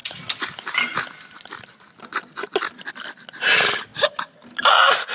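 Bicycle frames and wheels rattling and clanking as a man struggles tangled among them, with two loud breathy bursts, about three and a half and five seconds in.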